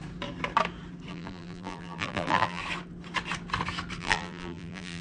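Kodak No. 1A Folding Pocket Kodak being handled: irregular clicks, scrapes and rubbing as the camera body is slid back into its removable back. A faint steady hum runs underneath.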